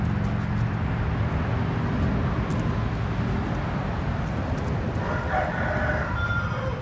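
Rooster crowing once, starting about five seconds in and lasting about two seconds.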